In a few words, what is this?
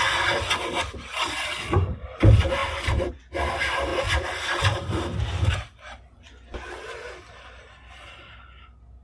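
hand plane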